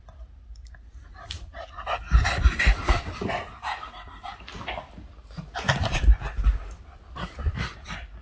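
Boston terrier panting hard during rough play, in two loud spells about two and five and a half seconds in, with a few low thumps among them.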